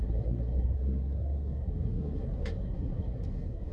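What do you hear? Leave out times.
Mazda RX-8's twin-rotor rotary engine pulling at low to moderate revs, its pitch rising and falling again and again with throttle and gear changes as the car drives slowly off the track and into the paddock.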